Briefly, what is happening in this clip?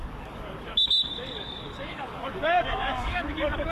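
Players' voices and shouts carrying across an open football pitch over a steady low rumble.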